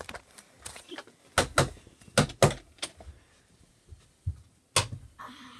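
Mini hockey sticks clacking against each other, the ball and the floor: a string of sharp clacks and knocks, loudest about one and a half and two and a half seconds in, with a short scraping noise near the end.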